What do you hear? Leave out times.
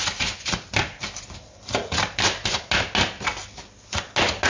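A deck of Romance Angels oracle cards shuffled by hand: a run of quick, irregular soft slaps and clicks of card against card, with short pauses.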